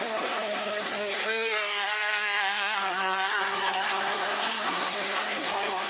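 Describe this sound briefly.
Several motocross dirt bikes' engines revving hard, their pitch rising and falling as the riders accelerate and shift through the turns.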